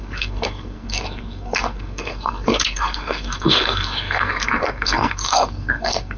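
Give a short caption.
Crispy fried chicken being bitten and chewed close to a clip-on microphone: irregular sharp crunches of the fried breading, with wet chewing between them.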